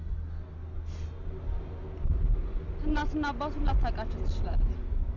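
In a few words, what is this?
speech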